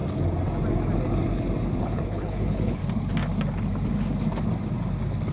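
Boat engine running steadily with a deep low rumble, with wind and water noise over it.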